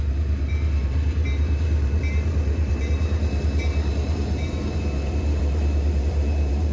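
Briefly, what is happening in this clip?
Diesel locomotive of a freight train passing close, its engine throbbing loudly.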